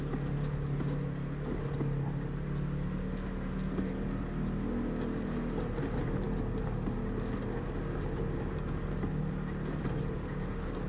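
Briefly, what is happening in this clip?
Polaris RZR side-by-side's engine running under way on a rough rocky trail, its note rising and falling a little as the throttle changes, with faint knocks and rattles from the track.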